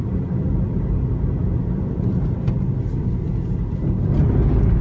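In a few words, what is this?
car road noise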